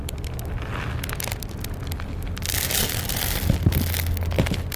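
Biting into and chewing a sandwich: crackly, tearing bites and crunches, densest about two to three seconds in.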